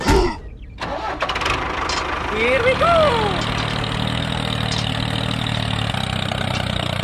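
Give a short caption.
Tractor engine sound.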